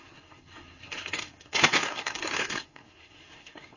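Paper being handled, rustling and crinkling in a burst that starts about a second in and is loudest in the middle, lasting about a second and a half.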